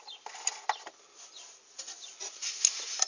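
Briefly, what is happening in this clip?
Scattered light clicks, taps and scrapes at irregular intervals as a hand works a pencil past hoses and cables into a starter motor's empty bolt hole, with handling rustle close to the microphone.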